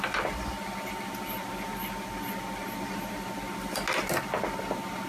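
A few light, sharp clicks and taps from a metal mechanical pencil being handled over paper: a pair near the start and a quick cluster about three and a half seconds in, over a faint steady hum.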